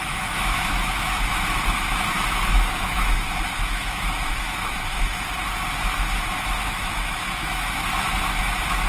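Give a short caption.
Wind buffeting a helmet-mounted GoPro on a downhill mountain bike descent, a steady rush with a heavy low rumble, mixed with the bike rattling and knocking over a rocky trail.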